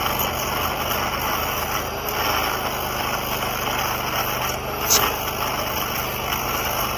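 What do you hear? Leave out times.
Angle grinder with a cutting disc cutting through steel on an excavator arm: the motor runs steadily.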